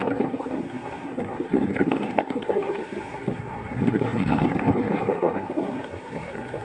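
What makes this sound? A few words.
diver bubbles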